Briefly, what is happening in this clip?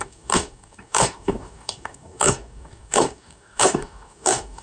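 Pink butter-style clay slime, made with play clay, being squeezed, pressed and poked with fingers, giving sharp crackling pops and clicks.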